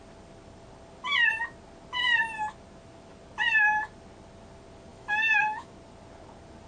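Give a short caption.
Domestic cats meowing.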